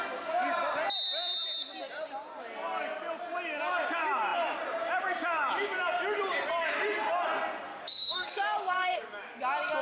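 Referee's whistle blown twice, a steady shrill blast of under a second about a second in and a shorter one near the end, over several people shouting in an echoing gym.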